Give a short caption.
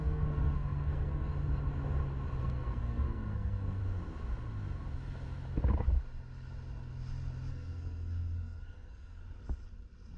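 Boat engine running at speed with water rushing along the hull.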